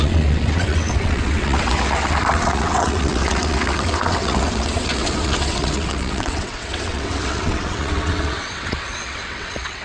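Low rumble of a train moving away past a grade crossing, fading steadily, with scattered clicks and squeaks over it. Near the end a car drives over the crossing.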